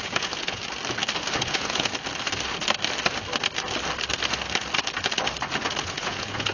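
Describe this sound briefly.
Heavy rain pelting the roof and windshield of a vehicle, heard from inside the car as a steady downpour peppered with sharp ticks of individual drops.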